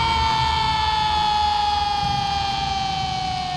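A siren's long wail: one steady tone sliding slowly down in pitch and getting gradually quieter.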